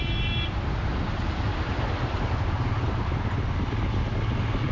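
Motorcycle engine running steadily while riding, under heavy wind noise on the microphone. A short high-pitched beep sounds in the first moment.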